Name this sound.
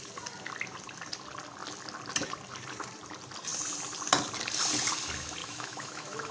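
simmering gravy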